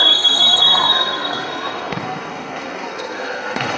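Volleyball rally in a gym: a high, steady whistle tone starts about a fifth of a second in and holds for about two seconds over hall noise, and a sharp ball hit sounds just before the end.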